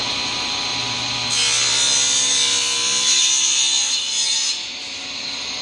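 Table saw running, coming on abruptly with a steady motor hum. About one and a half seconds in, the blade rips a board lengthwise to 3/4 inch, a louder, brighter hiss for about three seconds. Then the blade spins free again.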